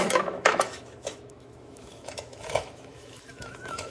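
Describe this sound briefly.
Hand tools (needle-nose pliers, a long screwdriver) clicking and clinking on the steel axle and pinion gear of a Husqvarna mower's drive wheel.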